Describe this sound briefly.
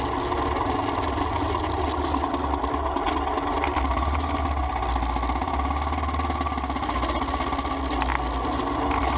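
Royal Enfield Himalayan's single-cylinder engine running at low road speed, its note rising and falling gently with the throttle, over road and wind noise.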